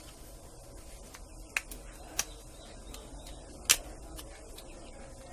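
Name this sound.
phone handling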